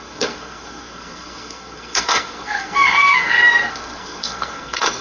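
A rooster crows once, about three seconds in, a single call of about a second. Around it come a few short, sharp clicks and knocks, the loudest just before the crow.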